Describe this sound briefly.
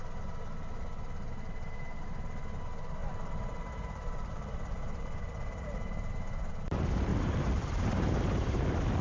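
Navy MH-60S Sea Hawk helicopter running: steady turbine and rotor noise with a high whine.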